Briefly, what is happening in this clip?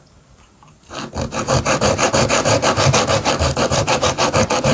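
Hand sanding a small laminated hardwood bow piece with sandpaper, to shape it down.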